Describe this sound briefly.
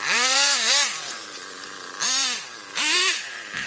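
Small nitro engine of an OFNA Ultra LX Comp radio-controlled car, revving up and down over and over as the throttle is blipped and released, falling back to a steady idle between bursts.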